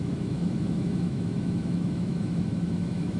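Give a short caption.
Steady in-flight cabin drone of a Boeing 737-800 from a window seat beside the wing: its CFM56-7B turbofans and the rushing airflow, a low even hum with a faint high whine above it.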